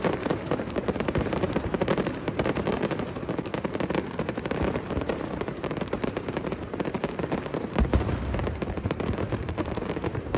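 Aerial fireworks bursting: a dense, continuous crackle of many sharp bangs, with one heavier low boom about two-thirds of the way through. The crackling thins and fades near the end.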